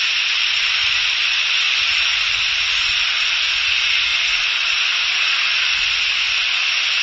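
Steady, even hiss of a nest camera's microphone, with a faint low rumble in the first half.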